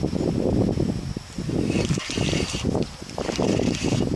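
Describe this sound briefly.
Rustling and knocking of a spinning rod and reel being handled, with sleeve and clothing brushing close to the microphone and a few brief scratchy hisses.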